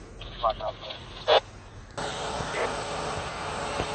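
Short chirps and a loud burst of two-way radio scanner audio. About two seconds in, the sound breaks off abruptly into steady outdoor background noise.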